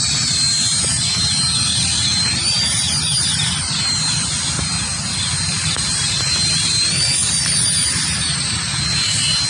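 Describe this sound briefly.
Small toy RC helicopter's electric motors and rotors whining as it hovers low on its own, held near the ground by its ground sensor.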